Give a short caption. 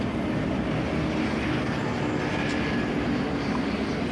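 Steady, unbroken drone of a distant motor engine, with a constant low hum.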